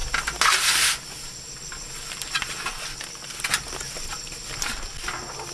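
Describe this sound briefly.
Insects droning steadily at a high pitch.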